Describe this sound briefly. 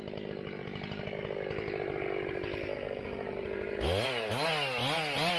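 Old two-stroke gas chainsaw.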